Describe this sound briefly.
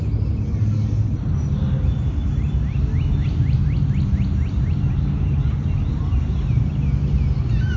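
Outdoor ambience.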